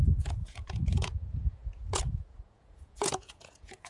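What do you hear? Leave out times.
A Shepherd-Boxer mix dog crunching and chewing dog biscuits and licking whipped cream out of a paper cup.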